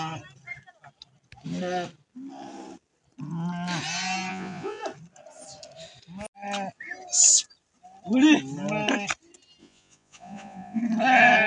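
A flock of sheep bleating, call after call with some overlapping, pausing briefly about nine and a half seconds in.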